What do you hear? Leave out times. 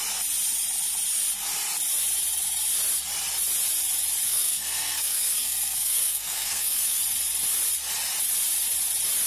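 Angle grinder in a homemade saw-sharpening machine running and grinding the teeth of a long saw band.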